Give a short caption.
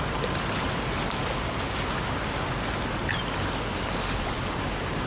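A passing boat's motor rumbles steadily over wind on the microphone.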